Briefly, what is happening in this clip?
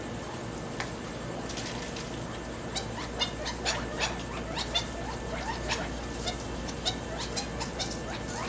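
Lovebirds chirping and chattering.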